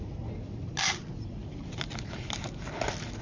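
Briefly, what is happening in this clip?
Spoon scooping loose black tea from a foil-lined tea carton and tipping it into a paper cup: crinkling foil and small clicks.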